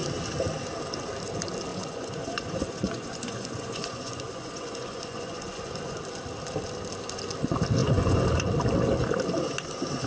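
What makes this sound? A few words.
scuba bubbles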